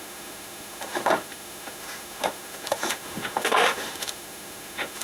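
Light clicks and taps of a soldering iron and circuit board being handled on a workbench: about five scattered ticks, the loudest just under four seconds in, over a faint steady hum.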